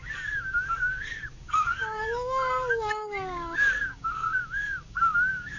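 A child's voice whimpering and crying without words in high, wavering tones, with a longer, lower drawn-out wail in the middle.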